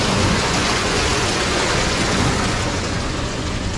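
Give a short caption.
Steady ambient noise of a city market street at walking pace: an even hiss-like background with a few faint ticks.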